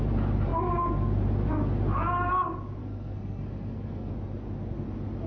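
Two short, high-pitched calls about a second and a half apart. Just after the second call, a steady low hum cuts out and the background drops quieter.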